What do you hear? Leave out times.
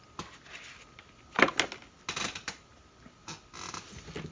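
A person biting into and chewing a fried chicken and glazed donut sandwich: short crunches and wet mouth clicks.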